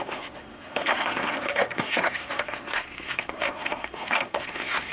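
Cardboard toy box and plastic packaging being handled: irregular rustling and tapping with scattered clicks, one sharper click about three seconds in.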